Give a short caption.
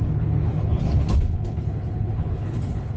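Steady low rumble of a moving vehicle heard from inside its cabin.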